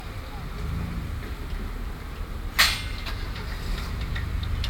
entree tennisvereniging
vlaggen bij de ingang van de tennisvereniging
flags at the entance of the tennis courts, traffic